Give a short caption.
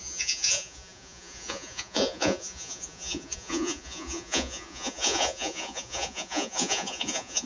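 Screwdriver backing out a wall light switch's mounting screws: faint, irregular clicks and scrapes of the tip on the screw heads and the switch's metal strap.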